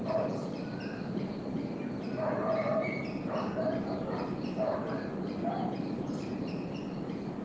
Evening recording on a more quiet south part of Goa